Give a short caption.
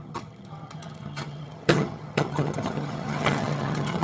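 Stick-welding arc on steel angle iron, crackling with sharp pops and snaps.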